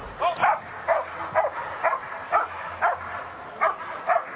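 German Shepherd dog barking repeatedly, about two barks a second.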